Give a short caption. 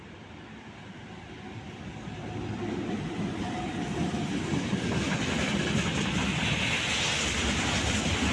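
VL10U electric locomotive with a freight train passing close by.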